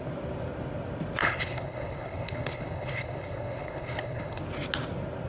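Chef's knife slicing soft braised carrot on a plastic cutting board: a few sharp taps as the blade meets the board, the loudest about one and a half seconds in and another near the end.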